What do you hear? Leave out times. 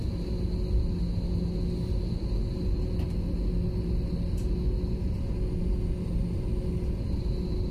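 Steady cabin rumble of an Airbus A320neo taxiing, from its Pratt & Whitney PW1127G geared turbofan engines at taxi power. A constant low hum runs through it, with a faint high whine that fades in and out.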